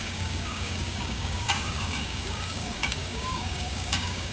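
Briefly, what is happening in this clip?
Beef sizzling steadily on a hot round griddle plate.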